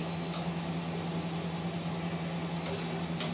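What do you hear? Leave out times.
Okuma LB4000 EX CNC lathe running with a steady machine hum.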